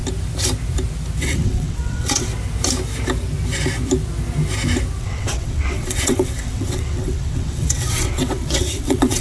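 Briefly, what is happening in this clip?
Etch A Sketch drawing knob being turned: a faint, irregular run of scratchy clicks and ticks, a few of them sharper, over a low steady hum.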